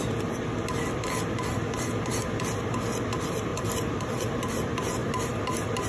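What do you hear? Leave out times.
Small plastic scraper and fingertips rubbing over painter's tape on a tumbler, in many short strokes, burnishing a vinyl decal down onto the cup.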